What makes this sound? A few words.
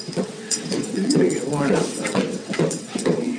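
balloon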